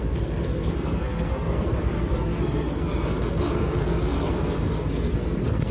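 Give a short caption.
Freight cars of a Kansas City Southern de México train rolling past: a steady rumble and rattle of steel wheels on the rails.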